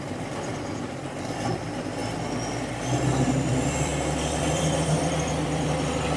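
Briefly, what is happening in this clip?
John Deere 648D skidder's turbo diesel engine running steadily while it warms up.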